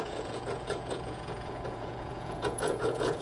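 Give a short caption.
Bench drill press running, its bit boring holes through clamped plywood: a steady motor hum with a fast rattle of the cutting, louder in spells.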